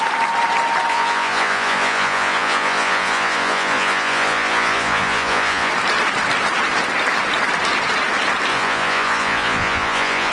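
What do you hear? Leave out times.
Theatre audience applauding, a dense, steady clapping that holds at one level throughout.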